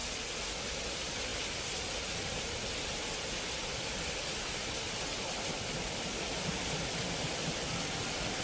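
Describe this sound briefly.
Water-curtain fountain: many thin jets of falling water splashing steadily into the fountain's basin, a constant rushing hiss.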